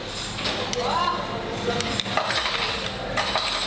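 Metal spoons clinking and scraping against plates while eating, a few short clinks over a busy room's background noise.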